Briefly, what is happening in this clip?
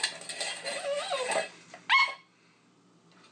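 Eight-week-old husky/poodle mix puppy barking and growling in repeated bursts as she plays.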